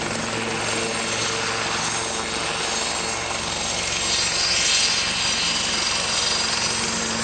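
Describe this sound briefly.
Westland Lynx AH7 helicopter flying low.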